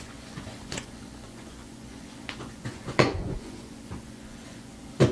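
Scattered light clicks and taps of packaging being handled on a tabletop, with two louder knocks about three and five seconds in, over a low steady hum.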